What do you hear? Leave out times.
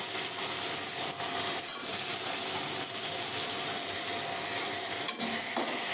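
Chopped onion, green chilli, cumin and freshly added tomatoes sizzling in hot oil in a metal kadhai, stirred with a metal slotted spoon. The sizzle is steady, with a few short scrapes and clicks of the spoon against the pan.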